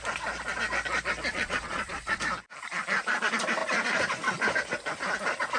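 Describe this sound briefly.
A flock of white domestic waterfowl quacking and gabbling in a dense, rapid chatter.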